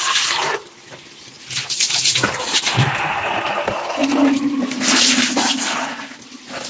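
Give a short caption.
Bathroom cleaning: water splashing and scrubbing on a ceramic toilet and tiled floor, in two long noisy stretches with scattered knocks.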